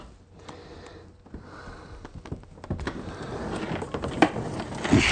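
Rustling and light clicks of Ethernet cables being handled, sparse at first, then busier and louder over the last couple of seconds.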